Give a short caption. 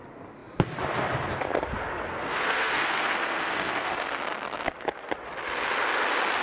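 Aerial fireworks going off.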